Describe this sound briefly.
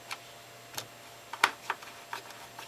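A small Phillips screwdriver driving screws into the plastic cable cover of a pair of GHD hair straighteners: irregular light clicks and ticks.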